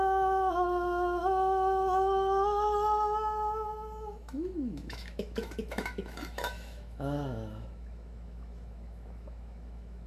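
A woman's voice sings one long held note, stepping slightly up and down in pitch, for about four seconds. After that come a short falling vocal glide and a string of light clicks and clinks.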